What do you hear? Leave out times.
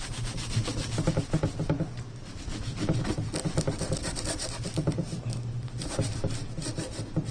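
Chef's knife sawing back and forth through a wrapped shawarma on a plastic cutting board: a rapid, steady rasping of the blade through the crisp flatbread wrap.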